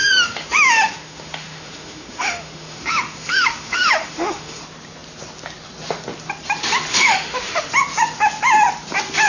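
Cavalier King Charles Spaniel puppies, about four and a half weeks old, whimpering and yelping in short high-pitched cries, a few near the start, a cluster around the middle, and a quick run of them in the last few seconds.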